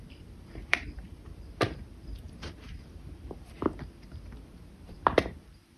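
Silicone pop-it fidget toy giving short sharp pops as a cat's nose and mouth press on its bubbles: about six separate clicks a second or so apart, the last two close together and loudest, over a near-silent background.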